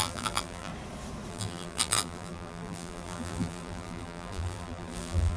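China and metal cutlery clinking: a teacup and saucer and a metal fork tapping on china, in short sharp clinks. There is a cluster at the start, another about two seconds in and one near the end, over the steady low rumble of the moving train.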